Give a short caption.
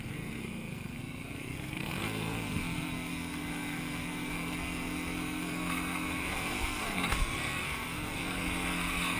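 Quad (ATV) engine running under steady throttle while riding a gravel trail, over a steady hiss of wind and tyres.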